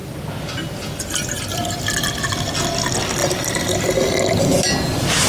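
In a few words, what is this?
pouring water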